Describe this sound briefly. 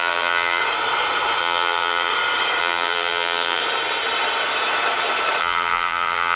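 Homemade turboshaft engine rig after its fuel has been shut off: a steady rush of air with a held whine, as air is kept moving through the turbine.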